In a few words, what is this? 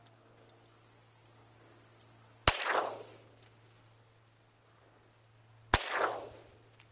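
pistol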